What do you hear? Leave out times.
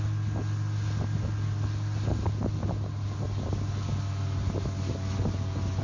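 Snowmobile engine running steadily as it travels over snow, with wind buffeting the microphone and scattered knocks and rattles from the ride.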